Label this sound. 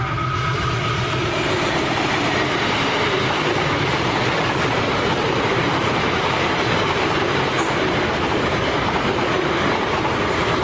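freight train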